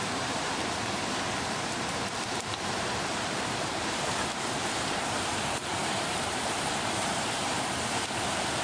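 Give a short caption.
Steady rushing of flowing stream water, an even hiss with no breaks.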